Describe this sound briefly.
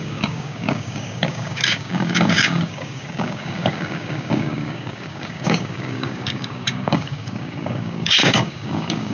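Metal Beyblade spinning tops spinning on a plastic-covered tray, with scattered sharp clicks and clacks as they knock into each other.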